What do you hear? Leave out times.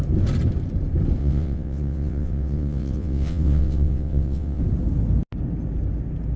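Steady low rumble of road and engine noise inside a moving road vehicle, with scattered small knocks and rattles.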